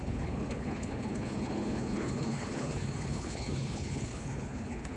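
Steady low engine rumble from motor vehicles or an aircraft, holding an even level throughout.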